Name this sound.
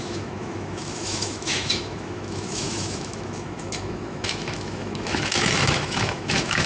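plastic bag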